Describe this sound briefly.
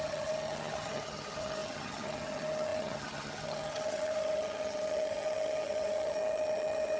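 Kenmore Intuition upright vacuum with a direct-drive beltless brushroll running steadily with a high, even whine, pushed over wooden deck boards and a doormat. A few short, sharp clicks come through now and then.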